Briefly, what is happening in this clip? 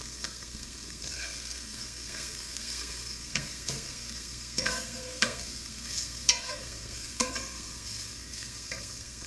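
Flour-dredged alligator meat frying in a cast-iron skillet with a thin film of spray olive oil, a steady sizzle. Metal tongs turning the pieces click and scrape against the pan now and then.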